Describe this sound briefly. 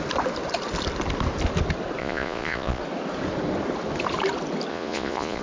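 Swift river current rushing steadily, with small, sharp splashes as a hooked rainbow trout flaps at the water's surface.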